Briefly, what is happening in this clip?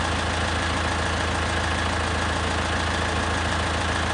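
Renault Ares 550 RX tractor's diesel engine idling steadily.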